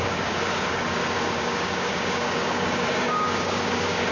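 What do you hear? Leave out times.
Railway ballast regulator's diesel engine running steadily.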